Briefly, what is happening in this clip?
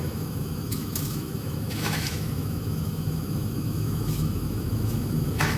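A metal spoon giving a few light clicks and taps against a steel pot of milk on a lit gas burner, over a low steady burner noise.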